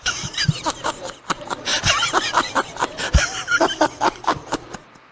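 Laughter from a church congregation: a scattered ripple of chuckles that dies away about four and a half seconds in.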